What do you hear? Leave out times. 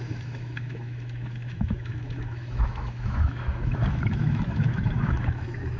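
Underwater sound of a scuba diver breathing through a regulator: two louder rushes of exhaled bubbles gurgling past, over a steady low hum.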